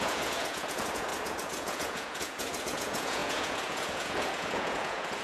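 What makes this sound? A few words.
paintball marker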